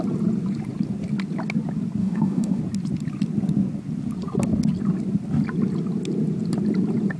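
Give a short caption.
Muffled underwater sound picked up by an iPhone 4 inside a sealed waterproof case: a steady low rumble of moving water with scattered sharp clicks and knocks and a few louder swells.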